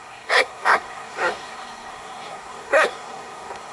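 German Shepherd barking at a helper during protection training: four sharp single barks, two in quick succession, then a softer one, and the loudest about three seconds in.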